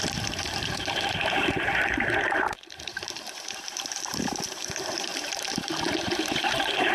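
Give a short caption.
Underwater sound heard through a snorkeler's submerged camera: water rushing and sloshing around the housing, with a steady fine crackling throughout.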